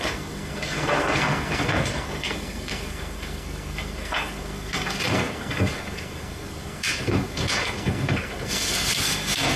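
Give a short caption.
Kitchen handling sounds: scattered knocks and clunks as refrigerator doors and things inside it are opened, shifted and closed.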